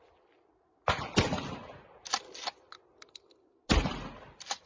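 Two pump-action shotgun shots, about a second in and about four seconds in, each followed by short sharp clacks as the pump is worked to eject the spent shell and chamber the next.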